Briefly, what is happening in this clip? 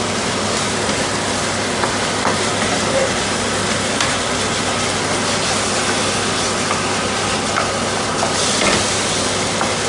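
Chicken wings sizzling steadily in a hot non-stick frying pan while a wooden spatula stirs them.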